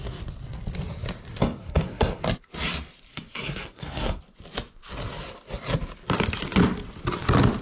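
Irregular clicks, knocks and rubbing from objects being handled, growing louder and more frequent near the end.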